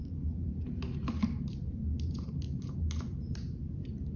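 Irregular small plastic clicks and taps from a Cirkul flavor cartridge being handled and pushed onto the plastic bottle lid, over a steady low hum.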